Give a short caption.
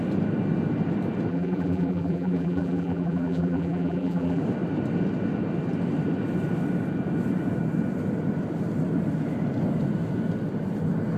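Inside the passenger cabin of a 200 series Shinkansen running at speed: a steady rumble of the train on the track, with a faint high whine.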